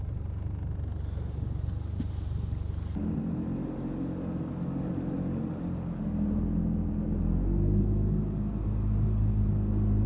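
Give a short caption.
Honda four-stroke outboard motor running steadily under way, with the wake rushing and splashing behind the boat.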